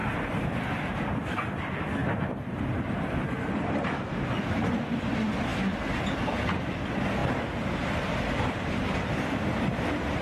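Autorack freight cars rolling past at close range: a steady rumble of steel wheels on the rails, with occasional faint wheel clicks.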